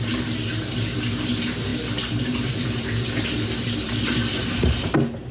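Kitchen sink tap running while hands are washed under it, shut off about five seconds in, followed by a few light knocks.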